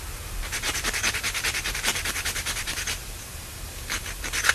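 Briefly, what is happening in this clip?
A thin sapphire nail file rasping on a dog's claws, in runs of quick back-and-forth strokes with short pauses between them.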